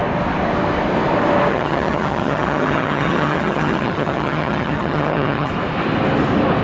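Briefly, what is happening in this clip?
Boeing 747-400 freighter's four jet engines heard on a landing.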